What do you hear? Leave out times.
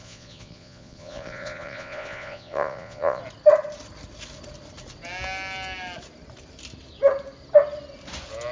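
Repeated bleating from sheep and a goat, long wavering calls in bunches. Sharp knocks are the loudest sounds, a few times, as the two sheep butt heads.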